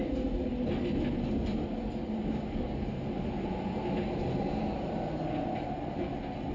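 Wellington suburban electric multiple-unit train running along the track, a steady low rumble heard from the driver's cab, easing off slightly towards the end.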